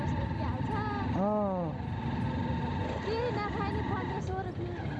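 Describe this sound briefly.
Motorcycle engine running steadily on the move, with a dense rumble of engine and road noise, and short snatches of voice over it.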